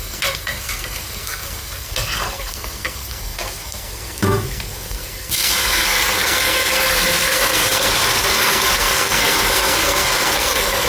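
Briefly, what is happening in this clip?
Onions sizzling in hot oil in an aluminium pot while a metal slotted spoon stirs and knocks against the pot.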